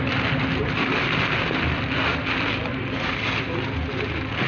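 Sealed plastic bags crinkling and rustling in irregular surges as hands press and shift them in a polystyrene box, with a faint steady low hum underneath.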